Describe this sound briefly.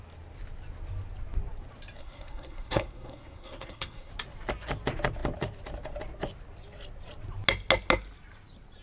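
Hammer blows on a chisel cutting into wood.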